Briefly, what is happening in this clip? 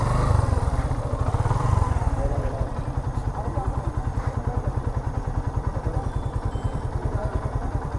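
An engine running with a fast, even low throb.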